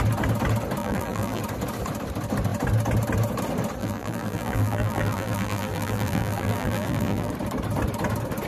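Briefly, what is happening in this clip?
An engine idling steadily.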